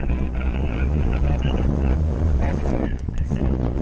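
Wind rushing and buffeting hard on the camera's microphone as a paraglider inflates and takes off.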